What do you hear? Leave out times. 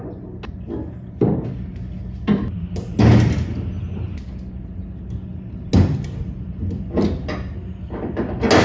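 Scattered metal clanks and knocks from a flatbed utility trailer as its rear ramp gate is let down and things are handled on the deck: about a dozen separate knocks.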